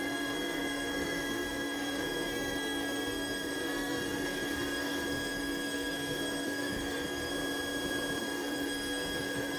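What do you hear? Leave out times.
Cessna 150's four-cylinder Continental O-200 engine and propeller droning steadily in flight, heard as an even cabin drone with thin, steady whining tones over it.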